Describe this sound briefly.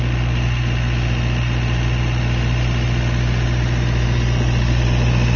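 The diesel engine of a refrigerated trailer's fridge unit running steadily at an even speed, heard with the unit's engine-bay panels open.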